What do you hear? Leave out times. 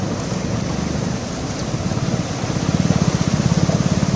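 Street sound of a flooded road: a steady rush of water and traffic noise.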